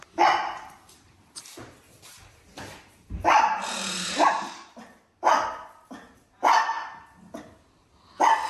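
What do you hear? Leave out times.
Poodle barking.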